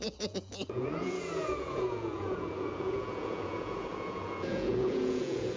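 BMW saloon engine with a bonnet-mounted supercharger revving on a chassis dyno: the engine note climbs, then holds at high revs. The supercharger gives no boost; the owners say it has failed.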